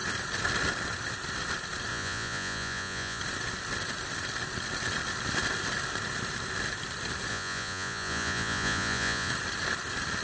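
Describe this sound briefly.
Suzuki Bandit motorcycle riding at steady speed, its engine running under a continuous rush of wind on the microphone from a strong crosswind.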